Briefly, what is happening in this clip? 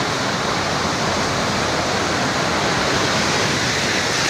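Floodwater rushing across a road in a steady rushing noise, with vehicles splashing through it.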